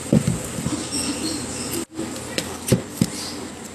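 K-pop album cases being handled and set upright on a shelf, with one sharp tap about half a second in and a few lighter knocks near the end as the albums bump against each other.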